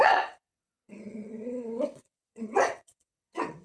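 Chihuahua growling steadily, breaking off into a sharp bark about three times. It is defensive growling and barking at a stuffed toy horse it is afraid of.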